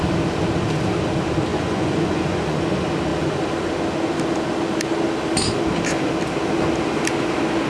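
Cabin noise inside an AKSM 84300M trolleybus on the move: a steady hum over an even rush of noise, with a few light clicks and rattles past the middle.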